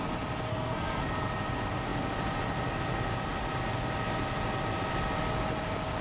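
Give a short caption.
Helicopter in flight heard from inside the cabin: a loud, steady drone of engine and rotors with several steady whining tones running through it.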